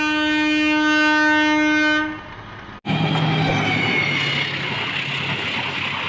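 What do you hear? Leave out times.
Diesel locomotive horn sounding one long steady blast.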